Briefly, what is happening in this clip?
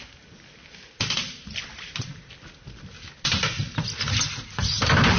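Irregular rustling and handling noise, as of leaves and branches brushed and the camera knocked while it is carried through dense brush.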